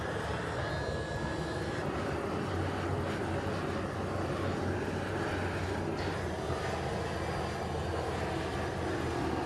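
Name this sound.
machinery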